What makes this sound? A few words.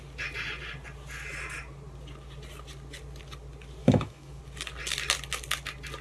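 plastic packaging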